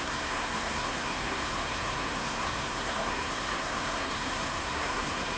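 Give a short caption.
2003 Mitsubishi Triton MK's 2.4-litre four-cylinder petrol engine idling steadily with the bonnet open.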